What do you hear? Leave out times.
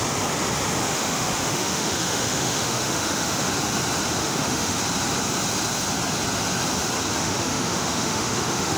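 Brown floodwater rushing through a swollen river in a steady, unbroken roar of turbulent water.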